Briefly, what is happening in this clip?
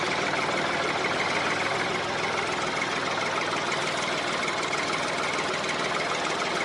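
Engine-like running sound of a miniature toy tractor as it drives, a steady unbroken mechanical drone.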